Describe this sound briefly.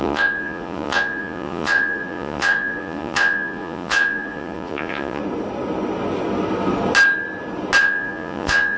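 Hand hammer blows on a glowing piece of wrought iron on the anvil.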